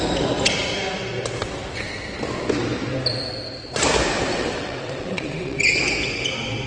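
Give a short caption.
A badminton rally: several sharp racket strikes on the shuttlecock and short squeaks of shoes on the court, over background voices.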